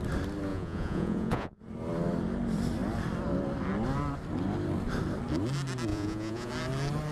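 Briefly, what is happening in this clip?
1996 Kawasaki KDX 125 two-stroke dirt bike engine revving up and dropping back again and again as it is ridden through the corners and climbs of a motocross track.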